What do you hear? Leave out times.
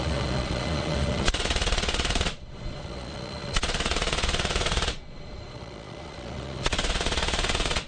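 Inside an NH90 transport helicopter's cabin, the steady rotor and turbine noise with a high whine runs on.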